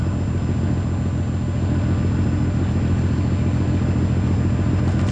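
Locomotive running with a steady low rumble and a fast, even pulsing.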